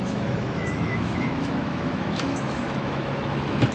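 Steady low outdoor background hum with a few faint clicks, and a short faint chirp about a second in.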